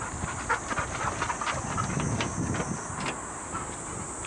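Cicadas droning steadily in a high, even buzz, with scattered light knocks and rustles.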